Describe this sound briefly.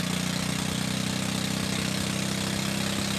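A new Loncin 10 HP single-cylinder petrol engine being test-run on the bench.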